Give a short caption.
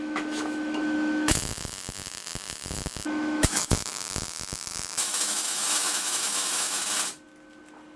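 Steady electrical hum.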